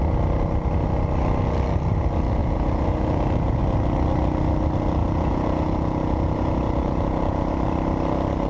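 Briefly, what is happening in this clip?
Car engine running steadily under way, with road rumble.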